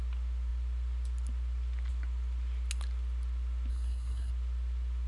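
Steady low electrical hum, like mains hum in the recording chain, with a few faint scattered clicks.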